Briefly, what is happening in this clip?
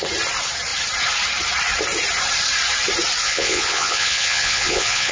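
Chicken with tomatoes and onion-garlic masala frying in a pan, a steady sizzle, with short scrapes and knocks of a spoon stirring now and then.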